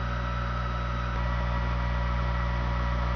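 Steady mechanical hum of a diode laser engraver's air-assist pump and fans running while the laser cuts plywood. The low hum gets slightly louder about a second in.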